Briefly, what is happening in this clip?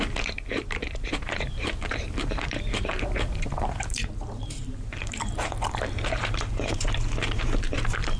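Close-miked chewing and crunching of crispy fried balls, a dense run of irregular wet and crisp mouth sounds, over a low steady hum.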